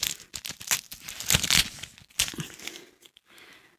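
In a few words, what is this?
sticky tape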